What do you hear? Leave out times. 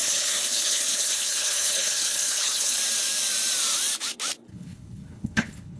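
Handheld electric drill boring holes through a steel sword blade.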